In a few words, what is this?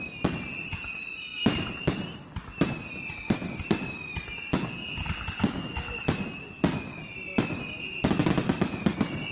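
fireworks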